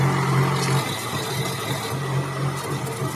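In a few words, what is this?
belt sander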